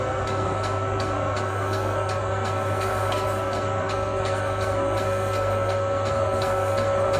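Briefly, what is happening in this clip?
Wall-climbing robot's electric drive running as it climbs a door: a steady whine over a low hum.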